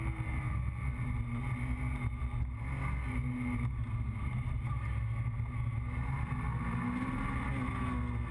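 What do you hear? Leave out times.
Motorcycle engine running at speed.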